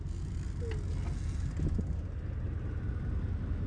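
Engine of a high-roof shuttle van running as it drives up and pulls in. It is a steady low rumble that gets a little louder near the end.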